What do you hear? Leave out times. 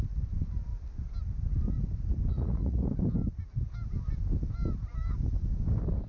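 Goose honks repeating over heavy wind rumble on the microphone.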